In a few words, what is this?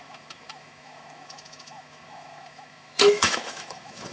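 bow shot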